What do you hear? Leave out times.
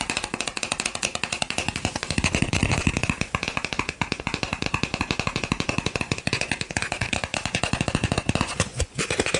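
Fingers tapping very fast on plastic cards held right at the microphone, a dense stream of quick clicks and taps.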